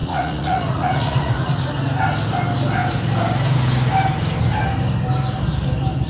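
Many small birds chirping and calling in quick, short notes, over a steady low hum.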